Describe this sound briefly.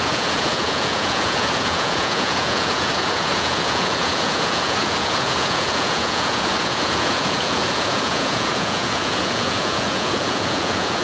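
Rushing river water, a steady, even rush of flowing water.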